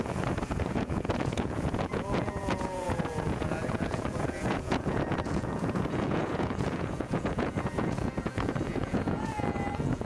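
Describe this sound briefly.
Motorboat running under way, with heavy wind buffeting the microphone throughout.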